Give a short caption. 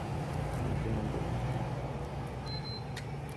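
A motor vehicle engine running steadily with a low hum. A few light clicks come from handling the camera's small bagged parts and box.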